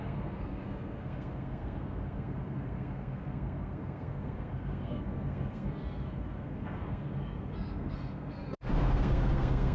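Steady low hum of a cruise ship's machinery, with a few faint high bird chirps in the second half. Near the end the sound switches abruptly to louder wind rushing over the microphone on top of the rumble.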